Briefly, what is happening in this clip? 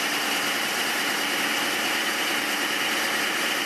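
Steady running noise of Caterpillar marine diesels in a superyacht engine room: a constant rush with a high whine laid over it.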